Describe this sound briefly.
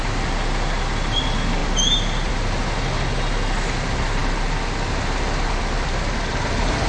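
Steady rumble of slow road traffic behind a city bus in a covered underpass.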